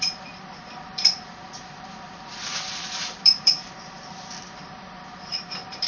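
Automatic metallographic grinder-polisher running with a steady hum, while sample mounts are clicked into its specimen holder: a few sharp clicks, two close together about three and a half seconds in, and a brief hiss near three seconds.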